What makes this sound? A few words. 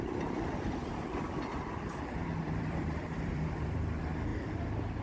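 bus engine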